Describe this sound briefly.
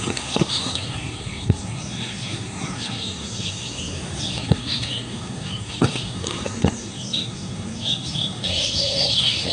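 Birds chirping steadily in the background, with several sharp clicks.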